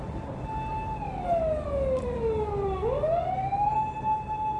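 Ambulance siren wailing. It holds a high note, slides down for about two seconds, then sweeps quickly back up about three seconds in and holds high again.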